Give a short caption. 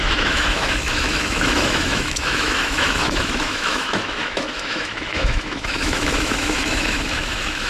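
Wind rushing over the helmet-camera microphone as a mountain bike rolls fast down a dirt trail, with a steady low rumble from the knobby tyres and a few sharp knocks from the bike over bumps.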